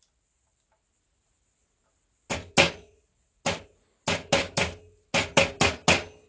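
Claw hammer tapping a steel drill bit seated in a ski binding's screw hole: about a dozen quick, sharp metal-on-metal taps in small clusters, starting about two and a half seconds in. The taps punch centred indents into the ski's top sheet to mark where the binding screw holes will be drilled.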